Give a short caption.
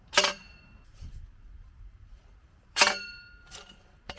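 Steel jaw plate and levers of a Pottiputki transplanting tube clanking as the tool is worked.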